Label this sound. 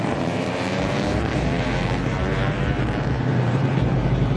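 motorcycle engine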